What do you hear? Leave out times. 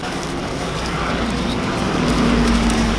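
Kitchen knife chopping a banana into slices on a plastic cutting board.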